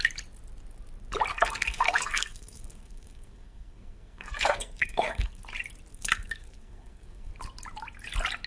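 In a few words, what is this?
pond water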